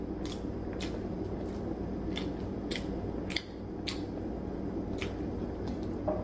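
Eating sounds: scattered short, sharp clicks and smacks, roughly one a second, as food is chewed and picked off a plate by hand, over a steady low room hum.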